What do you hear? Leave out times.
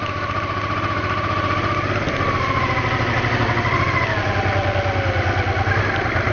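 Honda Transalp 650's V-twin engine running at low revs as the motorcycle climbs a rocky track, with a steady pulsing note that grows slowly louder.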